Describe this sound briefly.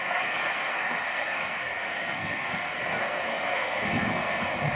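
Steady roar of motorway traffic mixed with the LMS Princess Coronation class Pacific steam locomotive 46233 Duchess of Sutherland running past with its train, slowly growing louder.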